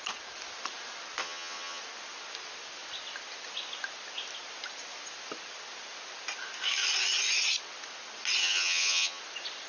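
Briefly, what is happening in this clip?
Steel hunting-knife blade stroked back and forth across a wet whetstone.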